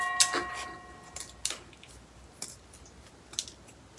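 A metallic ring fading out over about a second, then a few faint, sparse clicks of scissors being worked at ribbon ends; otherwise near silence. The scissors are dull and cut the ribbon poorly.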